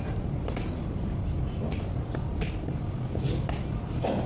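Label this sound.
screwdriver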